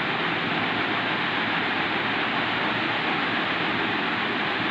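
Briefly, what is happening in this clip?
Steady, even rushing background noise with no distinct events in it.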